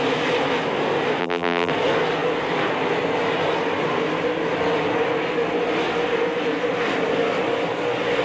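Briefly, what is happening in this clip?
A pack of dirt-track modified race cars running laps, their engines making a loud, steady drone.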